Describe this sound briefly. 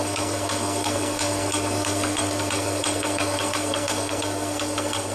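Milling machine taking a facing cut across aluminium with an indexable cutter.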